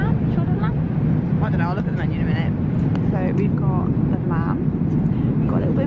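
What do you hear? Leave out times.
Steady low drone of an airliner cabin in flight, with voices talking quietly over it.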